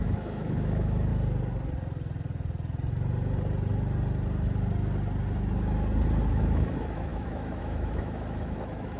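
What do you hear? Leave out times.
A road vehicle's engine running with a continuous low rumble that grows louder and softer in turns.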